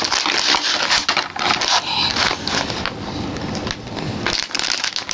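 Crinkly foil snack bag rustling and crackling as it is handled and cut open with scissors.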